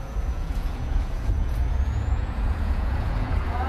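Ride inside a moving electric shuttle bus: a steady low rumble of the ride and road, with a thin, high electric-drive whine that climbs in pitch about halfway through.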